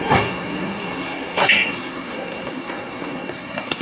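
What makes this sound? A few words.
car door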